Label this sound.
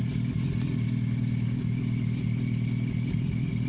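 motorcycle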